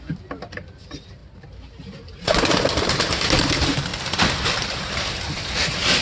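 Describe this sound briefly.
Domestic pigeons taking off from a window ledge.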